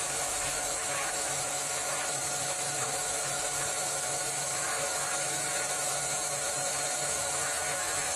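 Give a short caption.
Desktop 3D printer running a print: steady whine from its motors over a high, even hiss.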